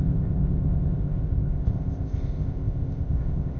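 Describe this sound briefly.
Steady low road and tyre rumble inside the cabin of an electric Hyundai Kona while it drives.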